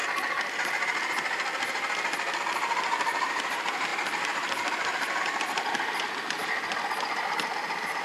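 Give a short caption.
A Class 20 diesel's engine sound played by a model locomotive's DCC sound decoder through its small speaker, mixed with the rattle of model wagon wheels on the track.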